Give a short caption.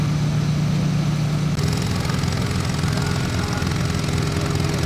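Fire apparatus diesel engines idling with a steady low hum.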